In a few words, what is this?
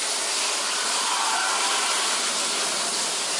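background noise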